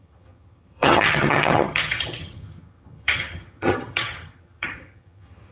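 Break shot in 7-ball pool: a sudden loud crack about a second in as the cue ball smashes into the racked balls, then a quick cluster of clacks as they scatter off each other and the cushions. Over the next few seconds four more separate sharp clicks of balls knocking together as they roll out.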